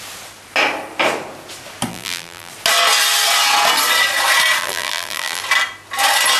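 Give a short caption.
Metal-on-metal handling of a steel injector clamping device and tools: a few sharp knocks.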